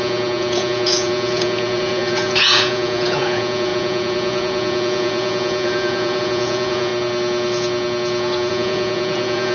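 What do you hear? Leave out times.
A steady electrical hum.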